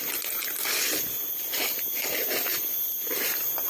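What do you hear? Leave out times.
Leaves and plant stems rustling and crackling as someone pushes through dense brush on foot.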